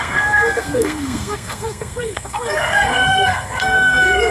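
Roosters crowing: one crow ending about a second in and a longer, held crow about three seconds in, with softer clucking calls in between.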